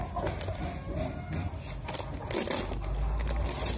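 Plastic label being torn and peeled off an empty Aqua plastic water bottle, the thin bottle crinkling in the hands, with scattered crackles and one louder crackle about two and a half seconds in.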